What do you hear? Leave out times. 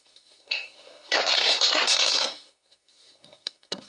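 Kapla wooden planks clattering as a tower is knocked down.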